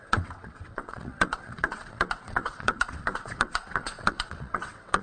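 Table tennis rally: the ball clicking sharply off the rackets and bouncing on the table in a long, quick exchange, about two or three hits a second.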